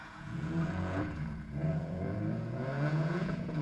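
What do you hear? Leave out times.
A Subaru Impreza rally car's turbocharged flat-four engine comes through a gravel hairpin. Its revs rise and fall several times as it brakes, changes gear and accelerates away.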